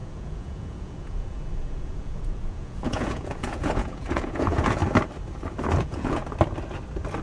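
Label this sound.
painting materials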